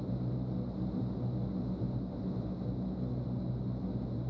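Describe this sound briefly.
Vertical wind tunnel for indoor skydiving running at flying speed: a loud, steady rush of air from its fans, with a low steady fan hum under it.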